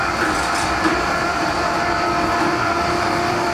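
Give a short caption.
Electric hoist motor running with a steady hum as it lowers a rack of lamb on a cable into a pit oven.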